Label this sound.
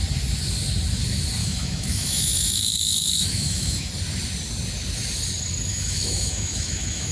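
insect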